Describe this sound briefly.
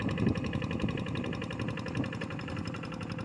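Kubota RD85 single-cylinder diesel engine of a two-wheel hand tractor running under load with a rapid, even firing beat as it works a flooded rice paddy.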